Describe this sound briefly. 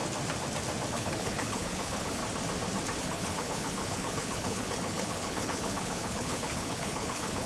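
Water-wheel-driven flour mill machinery running with a steady, dense mechanical rattle and clatter.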